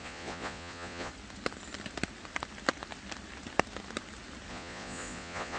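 Rain falling on a tarp stretched overhead: a steady hiss broken by irregular sharp taps of single large drops.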